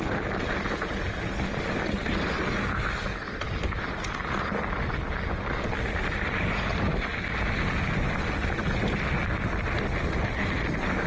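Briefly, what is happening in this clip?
Steady wind rushing over the microphone with a low, uneven rumble from travelling along a dirt trail.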